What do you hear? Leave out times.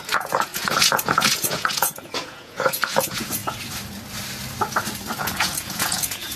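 Garlic cloves and green chillies being crushed with a stone roller on a flat grinding stone (sil-batta).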